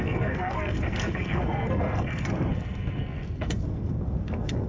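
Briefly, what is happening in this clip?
Steady wind rushing over the microphone, with the sea and the boat making a low rumble underneath.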